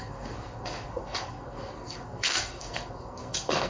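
Snow crab leg shells being cracked and snapped apart by hand: a few sharp cracks, the loudest about two and a half seconds in and another just before the end, with fainter clicks between.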